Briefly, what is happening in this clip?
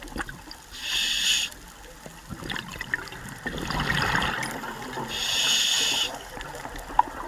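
Scuba diver breathing through a regulator underwater: a short hissing inhale.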